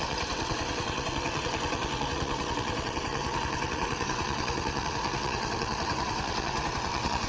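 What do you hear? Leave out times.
Single-cylinder diesel engine of a two-wheel power tiller running steadily under way with an even chugging beat.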